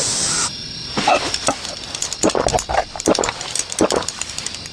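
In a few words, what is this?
insects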